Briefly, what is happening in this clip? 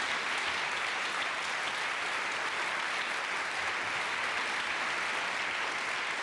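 Large audience applauding steadily.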